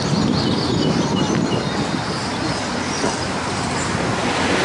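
Outdoor park ambience: a steady background hiss with scattered faint bird chirps.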